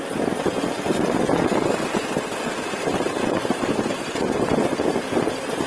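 Razor Ground Force electric go-kart driving over rough, cracked asphalt: a continuous rumble and rattle from the tyres and frame, growing louder near the end.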